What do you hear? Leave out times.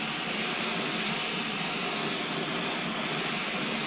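Handheld gas torch burning with a steady hiss, its blue flame played over wood to scorch it.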